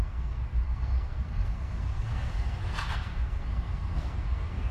all the mornings of the ... - jun 18 2013 tuesday 07:06